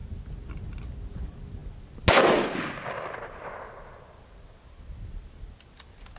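A single gunshot about one and a half seconds in, followed by a long rolling echo that fades over about two seconds.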